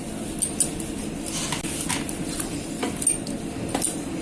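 Scattered faint clicks and clinks from a spoon and hand spreading fish masala over a layer of rice in a cooking pot. The sharpest click comes about four seconds in.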